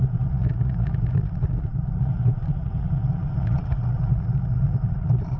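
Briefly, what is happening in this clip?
Steady low wind rumble on the microphone of a bicycle-mounted action camera, mixed with the hiss of tyres on the asphalt while riding along at speed.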